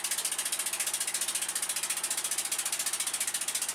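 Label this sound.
boat engine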